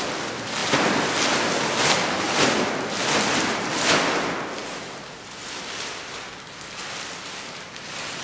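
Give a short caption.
A plastic bag swung and slapped again and again against paper on the floor, its plastic crinkling and rustling, with dull thumps where it lands.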